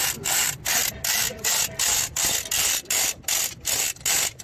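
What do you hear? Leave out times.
Manual chain hoist being pulled hand over hand.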